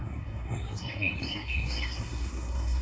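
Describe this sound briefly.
Outdoor ambience: clusters of short bird chirps over a steady low rumble.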